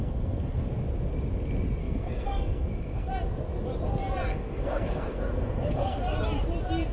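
Wind buffeting the camera microphone with a steady low rumble. Over it come distant shouts and calls from players on the pitch, most of them in the middle and later part.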